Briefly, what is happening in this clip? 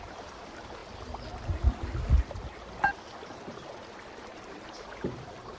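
Steady trickling of running water, with a few light knocks and short, high chirps now and then.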